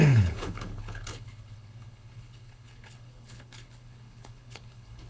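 Hands handling a sports card and a plastic card holder: a short burst of rustle and clatter at the start, then faint scattered clicks and ticks over a low steady hum.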